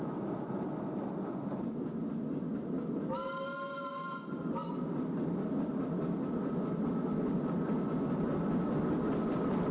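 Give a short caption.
Ransomes, Sims & Jefferies steam traction engine running, a continuous noisy mechanical rumble with a faint steady high tone.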